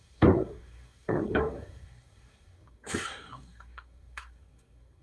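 Metal knocks on the bench and vise as the steel attachment assembly and tools are handled: one loud knock about half a second in, two more about a second later, then a few lighter clicks and clinks.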